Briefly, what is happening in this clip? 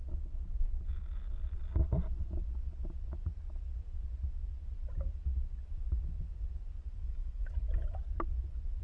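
Water rumbling and gurgling around a submerged GoPro in its waterproof housing, with scattered knocks against the case.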